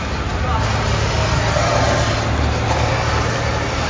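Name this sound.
voices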